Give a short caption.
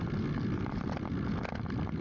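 Wind rushing over the microphone of a bicycle-mounted camera on a fast descent, with steady road rumble and scattered knocks and rattles as a stiff frame passes the vibration of a rough road surface into the mount.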